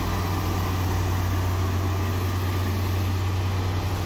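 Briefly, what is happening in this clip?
Komatsu motor grader's diesel engine running steadily under load, with gravel grinding and scraping under the blade as it spreads the base course.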